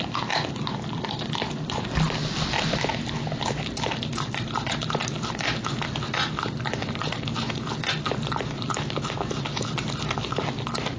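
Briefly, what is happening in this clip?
A corgi gnawing on a raw meaty bone: irregular sharp crunches and scrapes of teeth on bone.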